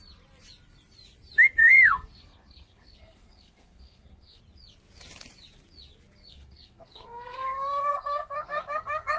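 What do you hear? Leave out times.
Caged hill myna mimicking a chicken.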